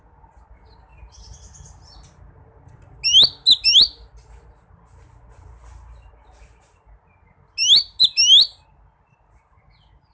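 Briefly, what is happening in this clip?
Lesser green leafbird (cucak ijo mini) calling.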